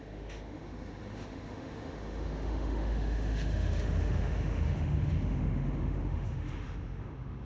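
A road vehicle passing, its low engine and tyre rumble swelling to a peak about halfway through and then fading.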